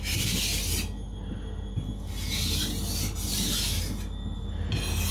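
A nakiri blade of Niolox steel stroked across a coarse JNS 300 whetstone: four separate scraping strokes, each under a second, with short pauses between. Light-pressure strokes to shear off and weaken the burr raised on the edge.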